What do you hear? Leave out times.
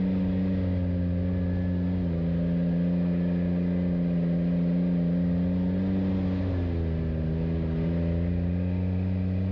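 Side-by-side UTV engine running on a trail under changing throttle.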